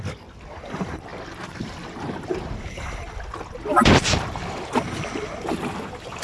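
Water lapping and splashing against the hull of a small sailing boat under way, with scattered small knocks. A little past halfway comes one loud, brief rush of noise, the loudest moment.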